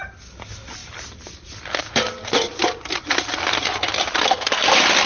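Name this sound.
snail shells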